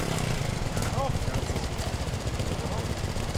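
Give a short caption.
Trials motorcycle engine running at low revs with a steady pulsing note as the bike is worked over rocks.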